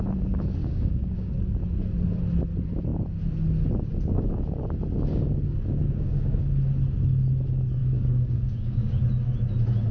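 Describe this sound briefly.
Cable car running down its rope, heard from inside the cabin.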